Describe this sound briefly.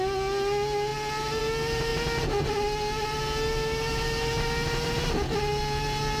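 Mazda three-rotor peripheral-port 20B rotary engine in an FD RX-7 race car, pulling hard under load. Its pitch climbs steadily and dips briefly at three upshifts.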